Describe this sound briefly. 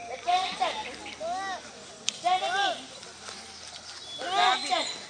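Young children's high-pitched voices calling out and chattering in short bursts.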